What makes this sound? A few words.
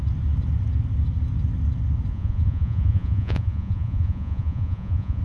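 combine harvester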